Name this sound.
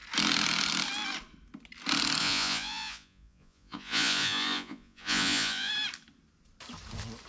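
trailer wheel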